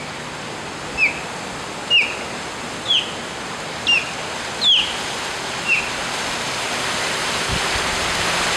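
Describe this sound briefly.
Osprey calling.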